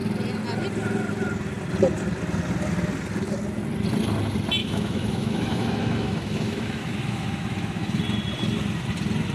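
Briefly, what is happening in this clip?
Auto-rickshaw engine running with a steady low drone, heard from the passenger seat while riding through street traffic.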